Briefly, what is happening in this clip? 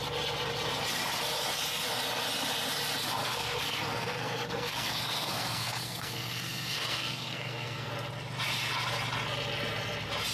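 Water from a hose rushing through the water jacket of a 1937 Ford flathead V8 block and splashing out into a plastic bin, flushing out rust and deposits. The rushing hiss rises and falls in level, with a steady low hum underneath.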